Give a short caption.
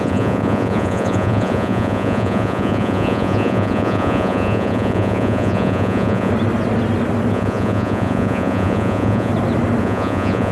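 Distant BNSF diesel-electric locomotives running under power, a steady low engine drone.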